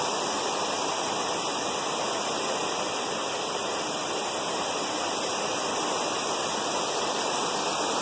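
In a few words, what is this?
water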